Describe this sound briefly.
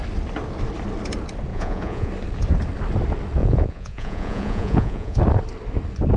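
Wind rushing over the microphone and mountain bike tyres rolling fast over a leaf-strewn dirt trail. Several sharp knocks and rattles from the bike come through as it hits bumps.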